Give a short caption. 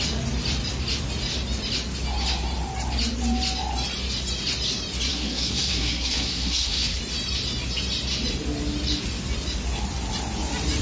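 A flock of zebra finches chirping.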